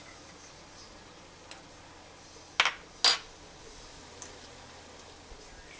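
Metal spoon clinking against the pot while a little excess tomato juice is spooned out of a filled jar back into the pot: a few short clinks, the two loudest close together about two and a half seconds in.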